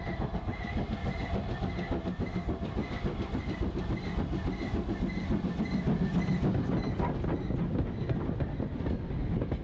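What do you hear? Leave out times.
Steam-hauled goods train passing: GWR 2-8-0 No. 3803 and its loose-coupled mineral wagons, wheels clattering over the rail joints with a steady rumble.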